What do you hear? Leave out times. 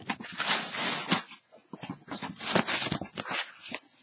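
Rustling and crinkling of a heap of uninflated balloons and a cardboard box being handled, in irregular bursts as hands dig through them.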